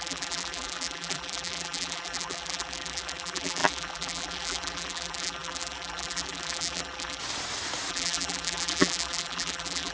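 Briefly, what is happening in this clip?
Steady rain falling, an even dense hiss of drops, with a few louder single drops ticking out now and then.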